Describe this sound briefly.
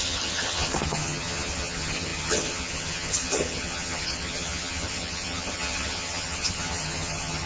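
Breadcrumb-coated egg fingers deep-frying in hot oil in a kadai.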